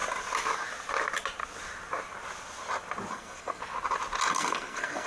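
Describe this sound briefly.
Clear plastic blister packaging being handled and pulled apart, crackling and crinkling with sharp clicks.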